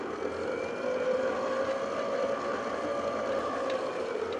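Electric stand mixer motor running steadily at low speed, its beater working flour and cocoa into the cake batter.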